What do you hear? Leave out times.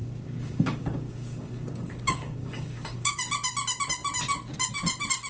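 Seven-week-old standard dachshund puppy yapping in short, high-pitched yips.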